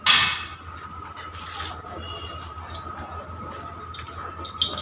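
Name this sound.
metal clanking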